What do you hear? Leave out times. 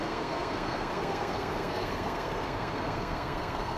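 Steady rush of flowing river water.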